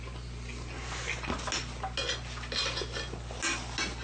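Knife and fork clinking and scraping on dinner plates as steak is cut and eaten: a scatter of light clicks, with sharper ones about one and a half and three and a half seconds in, over a steady low hum.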